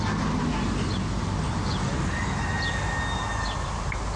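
Outdoor ambience: a steady low rumble with small birds chirping briefly, a held whistle-like tone for about a second past the middle, and one sharp click near the end.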